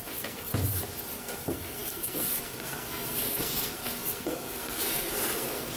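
Pens scratching on paper and soft rustling in a quiet classroom as students copy notes, with three dull knocks, the loudest under a second in.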